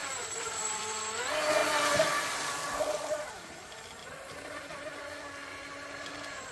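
Atomic 27.5-inch RC catamaran's water-cooled brushless motor and propeller whining as the boat runs on the water. Its pitch drops and climbs back about three times as the throttle is eased and opened again, and it is loudest about one and a half seconds in.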